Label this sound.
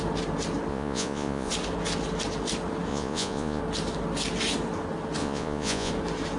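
plastic glove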